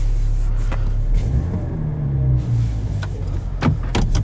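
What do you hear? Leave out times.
The 2021 Chevrolet Silverado's 3.0-litre Duramax inline-six turbo diesel idling, heard from inside the cab as a steady low drone.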